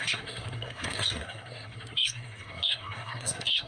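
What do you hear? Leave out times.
Budgerigars chirping and chattering in a constant stream of short, sharp, high calls.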